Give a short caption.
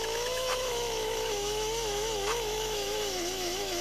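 Pneumatic die grinder with a burr running at high speed while grinding out an intake manifold's throttle-body opening, a steady high whine whose pitch wavers and dips as the burr bites into the metal.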